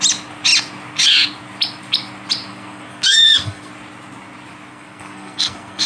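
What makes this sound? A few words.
sunbird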